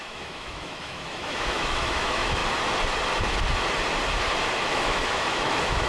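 Running noise of a Taiwan Railways SPK32700-type ordinary passenger coach at about 80 km/h, which jumps louder and fuller about one and a half seconds in as the train enters a tunnel. Several heavy low thumps come in the middle and near the end.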